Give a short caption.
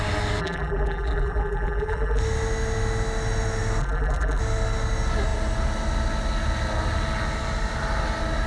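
450-size electric RC helicopter (HK450, a T-Rex 450 clone) spooling up.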